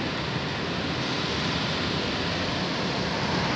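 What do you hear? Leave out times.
Cyclone wind blowing hard through palm and other trees: a loud, steady rushing.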